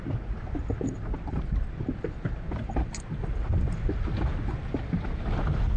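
Choppy lake water lapping and slapping against a fishing boat's hull, with a low wind rumble on the microphone and many small scattered knocks and clicks.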